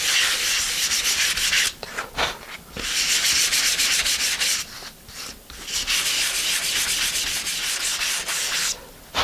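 220-grit sandpaper on a sanding block rubbing back and forth over a balsa wood sheet to smooth it, a run of quick strokes with short breaks about two, five and nine seconds in.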